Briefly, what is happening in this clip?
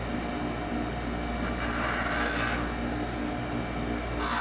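Bench grinder running steadily.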